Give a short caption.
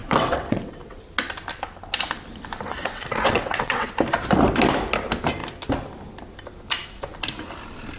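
Irregular clicks, light knocks and rattling of hard plastic and metal as a Yamaha PW-X e-bike motor is lifted into its frame mount and its cable plugs are pushed back in.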